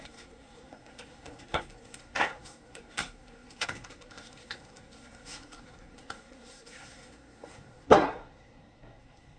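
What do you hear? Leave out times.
Hand-tool work on pine dovetail joints: a chisel paring at the joint, with irregular clicks and knocks of tools and wood on the workbench.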